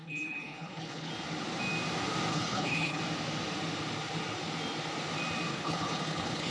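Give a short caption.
Glen kitchen chimney (range hood) control panel beeping as its buttons are pressed.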